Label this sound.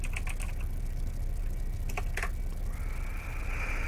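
keyboard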